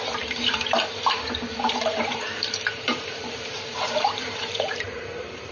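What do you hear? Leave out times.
A hand mixing spice powders into water in an aluminium pot: irregular sloshing and small splashes, with a few sharp clicks against the pot.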